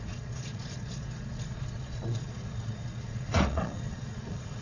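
Spoon stirring greens and dal in a stainless steel pot, with a faint sizzle and soft scraping ticks, then one sharp clink of the spoon on the pot about three and a half seconds in.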